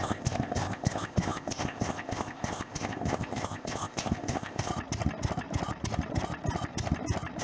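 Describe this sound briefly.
Ruston & Hornsby Class PB 3 hp single-cylinder stationary engine running steadily with a rapid, even beat.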